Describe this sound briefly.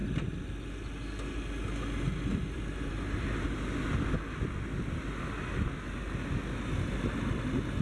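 Challenger MT765C tracked tractor's diesel engine running steadily at a standstill.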